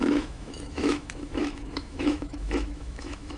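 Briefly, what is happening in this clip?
A person chewing and crunching buttered toast with jam close to the microphone, in irregular crisp bites.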